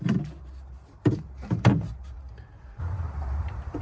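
Three sharp knocks within the first two seconds, hard parts handled against the camper's metal storage compartment, followed by a low steady hum from about three seconds in.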